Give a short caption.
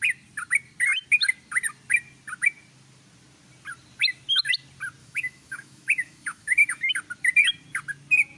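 Bird-lure recording of yellow-vented bulbuls combined with ruby-throated bulbuls.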